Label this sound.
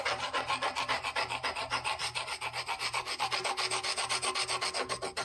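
rubbing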